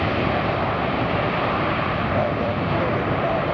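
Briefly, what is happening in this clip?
An Airbus A350-900 airliner's Rolls-Royce Trent XWB engines as it touches down and rolls out.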